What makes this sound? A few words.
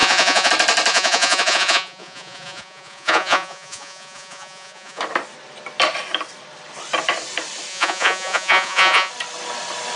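power tool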